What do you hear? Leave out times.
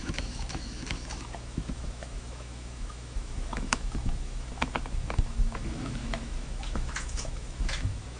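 Treeing Walker Coonhound chewing a Skittle: irregular smacking and clicking of its jaws, with a couple of louder thumps along the way.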